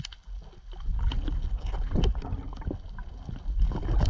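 Underwater camera audio of a freediver grabbing a spiny lobster by hand on the reef: a heavy, rumbling water-and-sand noise that swells about a second in, with many sharp clicks and knocks throughout.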